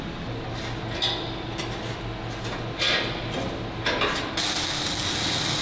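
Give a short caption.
Electric arc welding on steel plate.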